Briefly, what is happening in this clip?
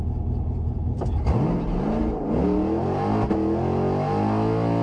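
Engine heard from inside a drag-racing car: idling at the line.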